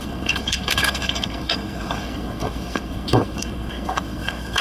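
Scattered small metallic clicks and taps of hand assembly: screws and a hex key handled against the aluminium extrusion frame of an Ender 3 Pro 3D printer. The sharpest click comes near the end.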